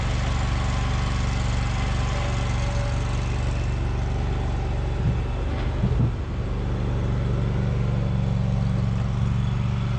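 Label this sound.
lawn mower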